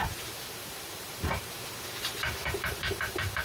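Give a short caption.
Light metallic clicks from the selector rod and fork of a Land Rover Series 3 gearbox being worked by hand. There are a couple of single clicks.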